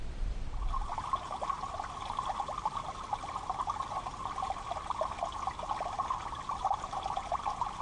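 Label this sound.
stream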